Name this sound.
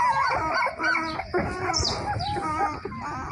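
puppy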